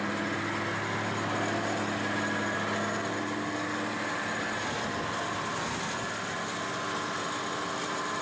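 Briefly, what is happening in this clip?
Nissan Patrol's engine running steadily; the vehicle came into the shop with a strange noise.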